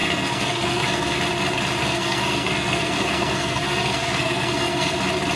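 Supercharged 427 cubic-inch V8 of a 2006 Pontiac GTO idling steadily at the tailpipes, still settling after a cold start.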